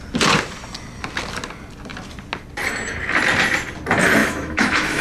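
Desk-top handling: a sheet of paper rustling in short bursts, with a few light metallic clinks of small objects being moved.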